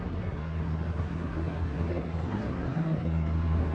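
Steady low engine hum of road traffic, swelling briefly near the end.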